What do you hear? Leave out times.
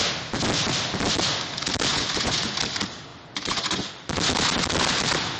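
Firework display mortars firing the grand finale at close range: shells launching and bursting in quick succession, many sharp bangs overlapping.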